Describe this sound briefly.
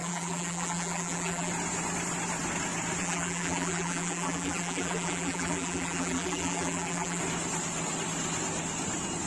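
Iseki HC80P combine harvester running steadily as it cuts and threshes rice: a constant engine drone with a steady hum.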